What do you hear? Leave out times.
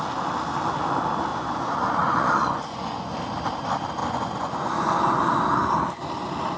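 Homemade waste-oil burner running: a steady rushing of flame and air that swells and fades several times.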